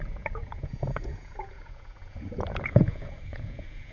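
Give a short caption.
Underwater sound of a scuba descent picked up through a camera housing: irregular bursts of bubbling and muffled knocks from diver breathing and handling, over a low rumble.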